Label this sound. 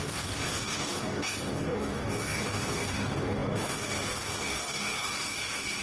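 freight train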